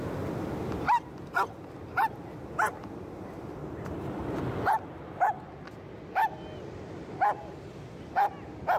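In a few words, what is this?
dog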